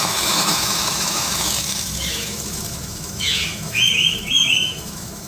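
Gas stove burner hissing for the first two seconds or so, then fading. Then a pet parrot calls: a quick swooping note, followed by two short shrill calls in quick succession.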